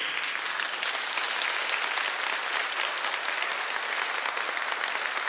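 Audience of many people applauding steadily.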